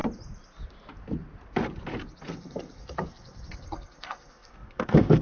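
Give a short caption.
Canoe paddling: irregular paddle strokes, splashes and knocks against the hull.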